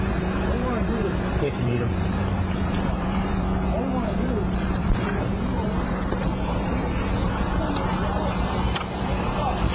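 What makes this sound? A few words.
background noise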